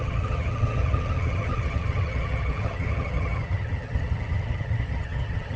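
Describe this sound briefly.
Motorcycle engine running steadily, its firing a dense even pulse.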